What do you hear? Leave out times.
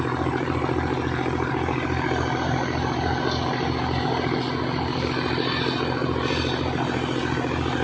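Diesel engine of a track-maintenance train running steadily as the train shunts slowly past, a low pulsing drone.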